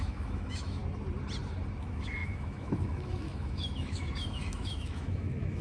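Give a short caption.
Small birds chirping in short calls that rise and fall, in two clusters, over a steady low hum.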